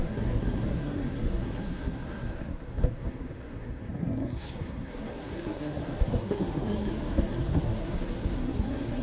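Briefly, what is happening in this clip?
Polini-tuned small motorbike engine running on the road, with wind on the microphone.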